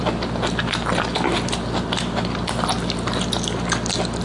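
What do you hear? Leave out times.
Close-miked chewing and biting of food, with scattered crunches and wet mouth clicks.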